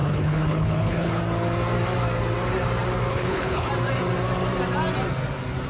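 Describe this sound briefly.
Can-Am Maverick's Rotax V-twin engine under hard driving.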